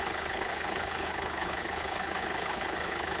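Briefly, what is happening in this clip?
Car engine idling steadily while the alternator is loaded by the headlights, air conditioning and heated rear screen.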